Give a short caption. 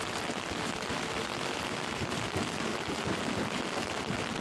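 Steady rain falling, a dense patter of drops with scattered sharper drop hits.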